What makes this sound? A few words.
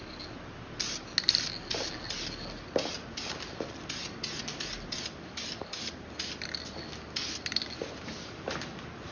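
spray can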